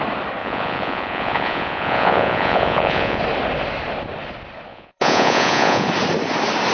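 JR Shikoku 2000 series diesel limited-express train going by a station platform: engine and wheel noise builds as it comes in, peaks about two and a half seconds in and fades. After a sudden cut about five seconds in, the cars go by close and louder.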